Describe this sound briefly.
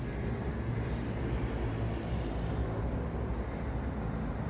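Road traffic: a steady low rumble of cars and a bus moving through a wide intersection, with a few short clicks.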